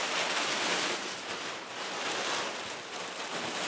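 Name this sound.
plastic tarp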